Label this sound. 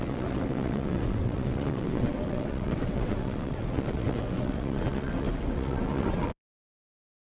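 rumble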